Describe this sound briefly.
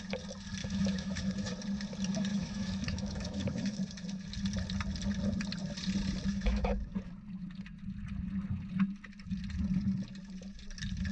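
Underwater recording of scuba divers breathing through their regulators: exhaled air bubbling and rushing in surges over a steady low hum.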